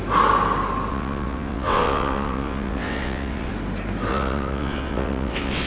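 Heavy, winded breathing of an athlete resting mid-workout: three loud, forceful exhales a couple of seconds apart.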